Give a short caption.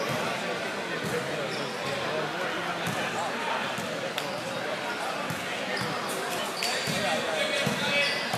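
Reverberant gymnasium hubbub of many voices chattering and calling out, with repeated smacks and bounces of volleyballs being hit on the courts.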